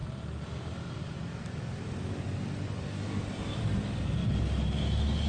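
Road traffic: a motor vehicle's engine running with road noise, a low rumble that grows steadily louder over the last two or three seconds as the vehicle draws closer.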